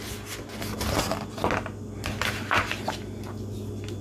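Paper cards and a shrink-wrapped booklet being handled on a countertop: a few short rustles and taps, the sharpest near the middle, over a faint steady hum.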